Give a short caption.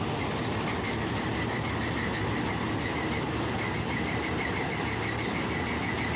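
Standard TSC-513 tractor-mounted combine harvester running steadily while cutting a standing grain crop, its engine and threshing machinery making a loud, even drone.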